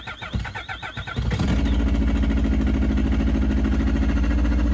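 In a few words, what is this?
snowmobile engine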